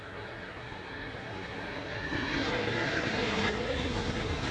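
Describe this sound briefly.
MD-83 airliner's tail-mounted Pratt & Whitney JT8D turbofans running loud during the landing roll-out, with the thrust reversers deployed to slow the jet.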